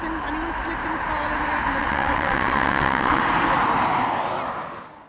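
Jet engine noise of an Airbus A319-112's CFM56 turbofans at take-off thrust as the airliner climbs away, a steady rush that swells a little and then fades out quickly about four and a half seconds in.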